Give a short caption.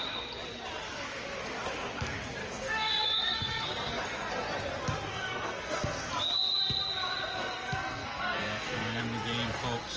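Basketball game play in a gym: a ball bouncing on the hardwood floor again and again, with voices of players and spectators echoing in the hall. A few short high-pitched tones sound at intervals.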